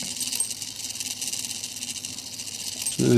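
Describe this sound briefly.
Gilbert kitchen clock's count-wheel strike movement, out of its case with no gong, striking the hour.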